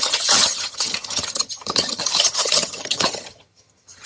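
Foil wrapper of a Pokémon trading-card booster pack being torn open and crinkled by hand. The dense crackling stops about three seconds in, leaving only a few faint rustles.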